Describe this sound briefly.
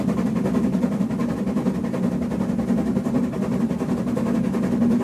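HSB metre-gauge 2-10-2 tank steam locomotive 99 7245-6 running at speed, heard close up from the coach coupled behind it. It makes a steady, loud, fast clatter of exhaust beats and running gear over the wheel noise.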